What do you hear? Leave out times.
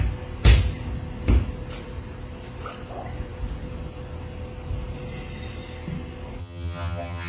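Swimming-pool water sloshing and lapping against the pool edges, set surging by earthquake shaking, over a steady hum.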